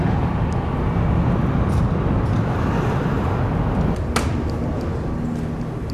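City street traffic noise, a steady rumbling hum of passing vehicles, with one sharp click about four seconds in.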